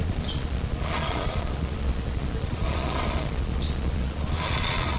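A person breathing audibly through the nose during a held yoga twist: three soft breaths, about a second and a half apart.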